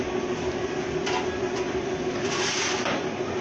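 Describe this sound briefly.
An electric ice block crusher machine running with a steady hum.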